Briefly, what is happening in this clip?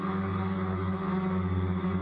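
DJI Phantom quadcopter's electric motors and propellers whining steadily in flight, heard close up from the camera on the drone. The pitch wavers slightly.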